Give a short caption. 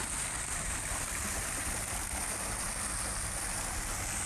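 Water running steadily over a small artificial rock cascade and splashing into a shallow pond, a continuous trickling murmur.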